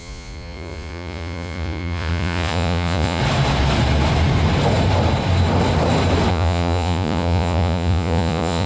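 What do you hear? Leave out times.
Toei 12-600 series linear-motor subway train pulling out of the station.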